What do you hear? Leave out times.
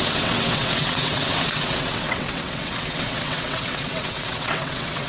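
Radish cake frying in oil on a hot griddle.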